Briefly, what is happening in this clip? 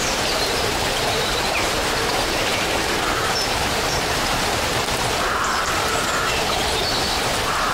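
A squirrel chewing, faint scattered crunching clicks, against a steady outdoor hiss with birds chirping on and off throughout.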